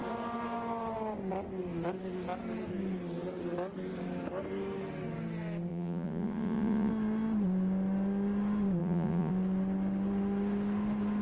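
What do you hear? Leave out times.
Super FJ formula car engine at racing speed, revving up and shifting up through the gears with several quick drops in pitch.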